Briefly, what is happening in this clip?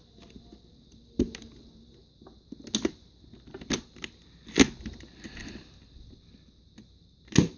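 Sharp plastic clicks and snaps from a hand-built Lego pistol's trigger mechanism being worked by hand, coming singly and in quick twos and threes at irregular intervals.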